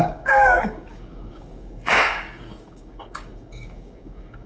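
A woman's brief vocal sounds, then one sharp smack about two seconds in, the loudest sound, with a short ringing tail, followed by a few faint small clicks.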